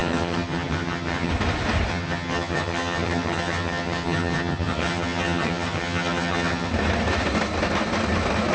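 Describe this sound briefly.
Drill press running with its cutter chattering against the steel shell of a hermetic refrigerator compressor, cutting the shell open along its seam. A steady, dense rattle of metal on metal.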